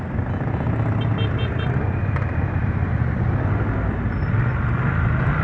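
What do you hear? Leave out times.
Many motorcycles riding together: a steady run of engine and road noise.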